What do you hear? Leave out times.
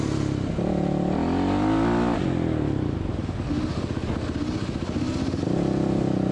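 Suzuki LT-R450 sport quad's single-cylinder four-stroke engine, heard up close from the handlebars, revving up and down again and again with the throttle as it rides.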